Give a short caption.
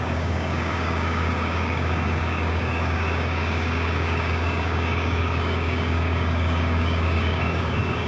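A vehicle engine running steadily as a constant low rumble, with traffic noise over it.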